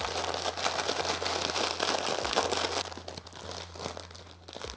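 Foil-lined plastic snack bag of crushed uncooked ramen noodles crinkling and rustling as it is pulled open by hand, loud for the first three seconds and then quieter.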